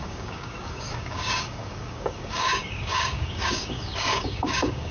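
Goat being hand-milked with one hand: short hissing squirts of milk hitting the pot, one per squeeze, about two a second.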